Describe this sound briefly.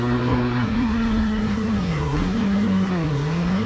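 Racing motorcycle engine at full track pace over heavy wind rush.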